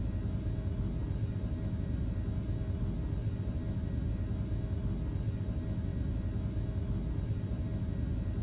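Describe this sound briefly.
Boeing 737-800's CFM56 turbofan engines running at takeoff thrust, heard from inside the cabin: a steady, loud rumble with a few steady hum tones above it, unchanging throughout.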